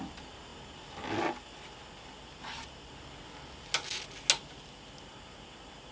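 Oil draining from a milling machine head in a thin stream into a plastic jug held under the sump plug, with a few brief knocks and rubs of the jug being handled and two sharp clicks about four seconds in, the second the loudest.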